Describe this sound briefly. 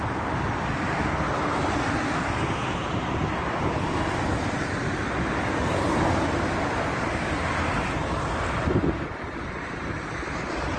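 Steady road traffic noise from cars passing on a bridge roadway.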